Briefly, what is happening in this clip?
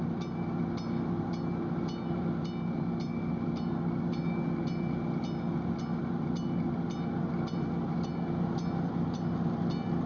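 Diesel locomotive approaching at the head of a bilevel commuter train, its engine running with a steady drone.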